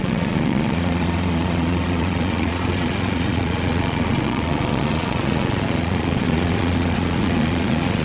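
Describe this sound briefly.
Small engine of an off-road vehicle running steadily at an even pace while being driven, heard close up.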